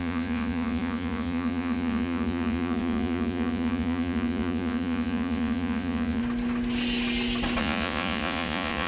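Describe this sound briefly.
Frick 8x10 steam traction engine running steadily while driving a sawmill, with a steady hum and fast, even beats.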